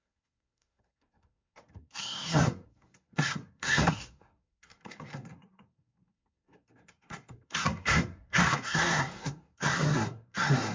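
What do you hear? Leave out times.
Wooden boards knocked and set into place with a few sharp thunks.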